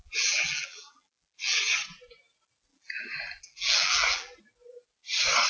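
Black felt-tip marker drawing on paper: five faint, scratchy strokes, each about half a second, coming about every second and a quarter with short pauses between.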